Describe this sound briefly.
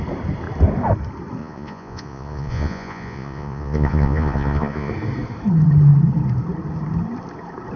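Underwater sound of scuba diving: a diver's regulator breathing.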